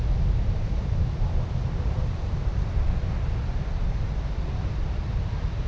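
Wind buffeting the microphone, a steady rumble over an even hiss.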